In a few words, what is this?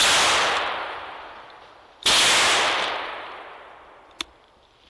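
gunshot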